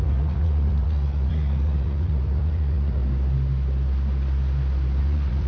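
Outboard motor of a bass boat running steadily at low speed: a constant low hum.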